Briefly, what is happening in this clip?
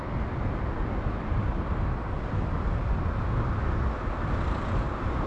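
Road noise of a car being driven.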